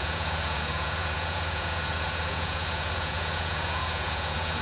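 8mm film projector running: a steady mechanical whir with a fast, even flutter of the film-advance mechanism and a low hum underneath.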